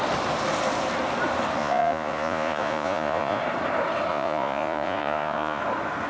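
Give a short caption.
Steady road and traffic noise of moving vehicles.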